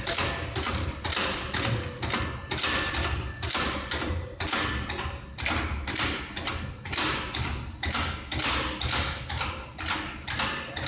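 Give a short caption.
Children's scooter's front wheel rolling on the ribbed drum of a scooter durability test machine, knocking over each raised rib in a steady rhythm.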